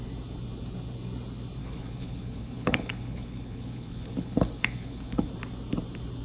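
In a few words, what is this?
drill pen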